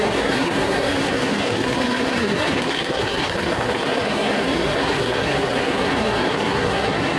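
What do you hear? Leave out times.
Empty covered grain hopper cars of a freight train rolling past: a steady rumble of steel wheels on rail, with fine rapid clicking from the wheels over the track.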